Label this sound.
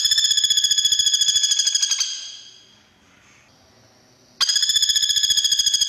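woodpecker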